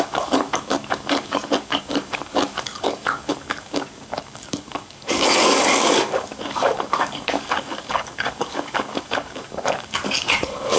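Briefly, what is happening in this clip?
Close-miked eating of chewy spicy instant noodles: steady wet chewing and mouth clicks, broken by four loud slurps of noodles.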